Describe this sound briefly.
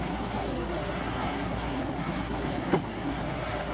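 Small fishing boat's engine idling steadily close by.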